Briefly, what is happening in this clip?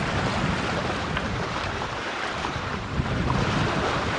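Sea water rushing and splashing along the hull of a sailing yacht as its bow wave breaks alongside, with wind buffeting the microphone.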